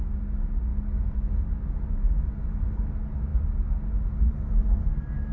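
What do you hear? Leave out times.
A car cruising at highway speed, heard from inside: a steady low engine and road rumble with a constant hum, and a few light knocks.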